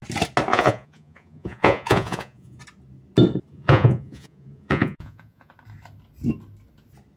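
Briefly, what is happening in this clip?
Unpacking shopping by hand: packaging rustling and tearing, and plastic food containers and a plastic bottle knocking and clattering on a countertop, in many short bursts.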